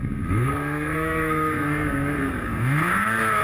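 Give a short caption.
Snowmobile engine under throttle while riding, its pitch rising and falling over and over as the throttle is worked.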